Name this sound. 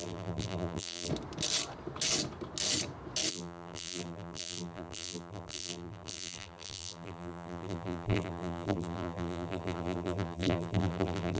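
ratchet wrench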